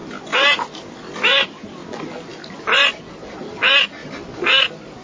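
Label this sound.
duck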